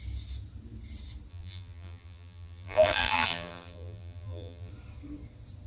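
Shavette blade scraping neck stubble in short, faint strokes, then a brief, loud burst of several sharp knocks about two and a half seconds in.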